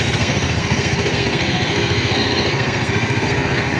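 Small Honda motorcycle engine running steadily with a fast, even beat.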